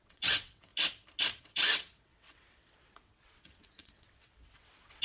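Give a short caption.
Cordless drill clamped in a vise, spinning a coarse buffing mop on its spindle in short trigger blips. There are four quick spins.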